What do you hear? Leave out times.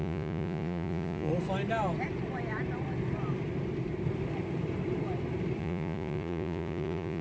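Steady engine and tyre noise inside the cabin of a car at road speed.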